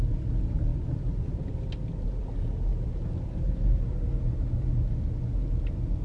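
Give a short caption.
Steady low rumble of a car driving, heard from inside the cabin: engine and road noise.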